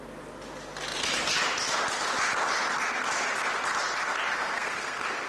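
Audience applauding. The applause breaks out suddenly about half a second in and begins to fade near the end.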